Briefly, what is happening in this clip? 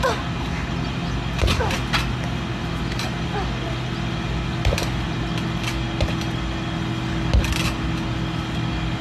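Tetherball being hit back and forth.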